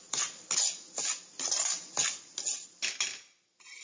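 Spatula scraping and stirring semolina around a non-stick pan as it dry-roasts in ghee, in short strokes about two or three a second. It cuts off abruptly shortly before the end.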